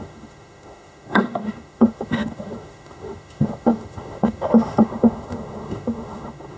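Irregular scrabbling, scratching and knocking as a common marmoset claws and grapples at a plush toy in a plastic bin. The knocks come unevenly, with the sharpest one about one and a half seconds in and a cluster around the middle.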